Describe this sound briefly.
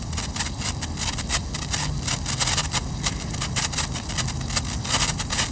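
Senko hanabi (Japanese hanging sparkler): the molten bead at its tip fizzes faintly.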